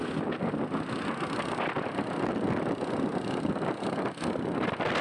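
Loud, steady rush of wind buffeting the microphone while riding a motorcycle, mixed with road noise.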